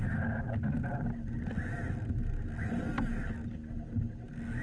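Wind buffeting an action camera's microphone, with water slapping against a kayak's hull. There is one sharp knock about three seconds in.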